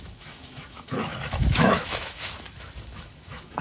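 A small dog making excited vocal sounds during play. There is a cluster of them about one to two seconds in and a short one near the end.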